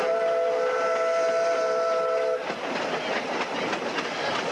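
Steam whistle of the George England 0-4-0STT locomotive PRINCE, one long blast of several notes sounding together that cuts off about two and a half seconds in. After it, the narrow-gauge train running on with a clicking rattle over the rail joints.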